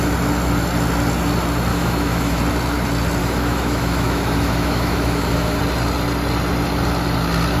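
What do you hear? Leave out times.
Tamco S7000 combine harvester running at a steady working pace while harvesting corn: a continuous engine drone mixed with the noise of its cutting and threshing machinery, holding the same pitch and loudness throughout.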